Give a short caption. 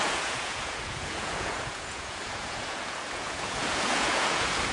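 Small waves breaking and washing up onto a sandy beach.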